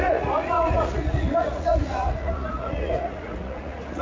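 Distant voices of people shouting and talking across a near-empty football stadium, with a low rumble underneath.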